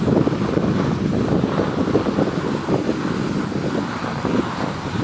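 Wind buffeting the microphone while riding up a platter ski lift, over the scraping hiss of sliding along the packed snow of the lift track.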